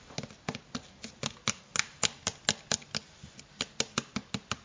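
Fingernails clicking and scratching on a plastic Head & Shoulders shampoo bottle: a quick, uneven run of sharp taps, about four or five a second.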